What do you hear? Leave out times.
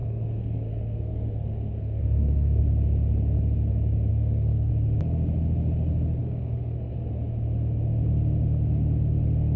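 A car's engine and tyre noise heard from inside the cabin while driving: a low, continuous drone whose pitch steps up and down a few times as the engine speed changes.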